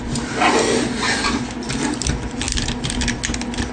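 Plastic action figure being handled, then from about two seconds in a rapid run of soft ratchet clicks as the shoulder joint of a WeiJiang MPM04 Optimus Prime figure is rotated.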